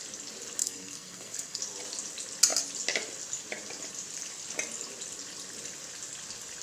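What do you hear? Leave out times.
Marinated chicken pieces deep-frying in hot oil in a kadai.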